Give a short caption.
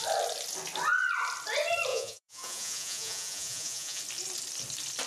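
Sliced onions and cumin seeds frying in hot oil in a stainless steel kadai: a steady sizzle.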